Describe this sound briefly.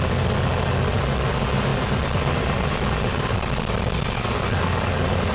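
Inside a car or truck driving on a snow-covered road: the engine's low, steady hum, which shifts up and down in pitch now and then, under a constant rush of tyre and road noise.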